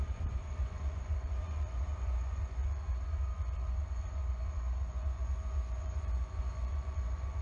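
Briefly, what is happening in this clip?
Maryland Midland diesel-electric locomotives approaching and passing.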